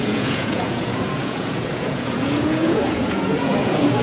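Indistinct voices murmuring over a steady background hiss, with no clear words.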